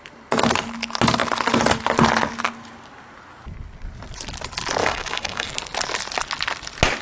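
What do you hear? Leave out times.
Objects crushed under a slowly rolling car tyre, among them toothpaste tubes: several separate bouts of sharp crackling and crunching.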